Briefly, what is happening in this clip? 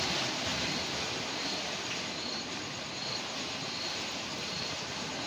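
Steady rush of seawater washing around the pier.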